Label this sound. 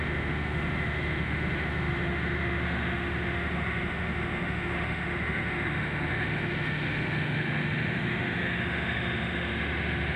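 boat engine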